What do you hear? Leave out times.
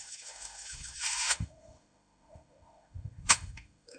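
The cassette transport of a National SS-9000 rewinding a tape at speed: a faint steady whirr with fine, fast ticking.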